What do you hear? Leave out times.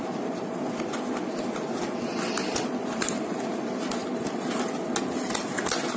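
Scissors snipping through jackfruit-leaf cups: scattered, irregular sharp clicks and snips over a steady background hum.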